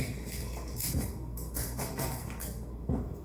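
A few soft knocks and scrapes of a whisk working muffin batter in a stainless steel mixing bowl, over a low steady room hum.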